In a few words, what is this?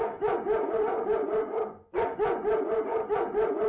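dog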